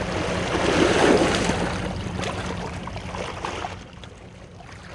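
Waves washing on a rocky shoreline with wind, swelling about a second in and fading out by about four seconds, over a low steady hum.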